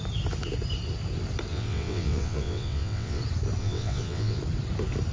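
Macaque chewing and smacking on a soft, ripe mango: a string of small wet clicks, with one sharper click about one and a half seconds in, over a steady low rumble. Short high chirps sound in the background.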